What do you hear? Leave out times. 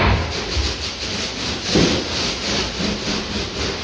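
Paint roller on an extension pole rolling paint onto a wall, a rubbing swish in several strokes, with shoes stepping on a wooden floor.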